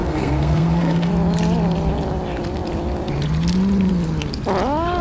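Domestic cats vocalizing over food: a low, drawn-out moaning growl that wavers between two pitches, then a loud rising-and-falling meow about four and a half seconds in.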